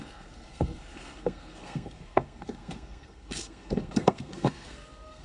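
Scattered light clicks and knocks of a screwdriver and hands working at the plastic fuel-level sender unit on top of a van's diesel tank, coming irregularly with a small cluster of sharper knocks toward the end.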